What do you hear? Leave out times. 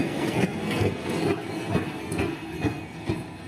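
Train rolling past on jointed track.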